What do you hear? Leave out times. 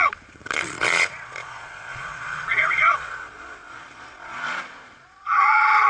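Off-road engine revving on the hill while spectators shout and yell.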